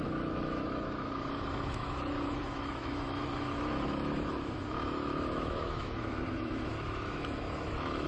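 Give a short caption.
Motorcycle engine running at a steady pace on a dirt road.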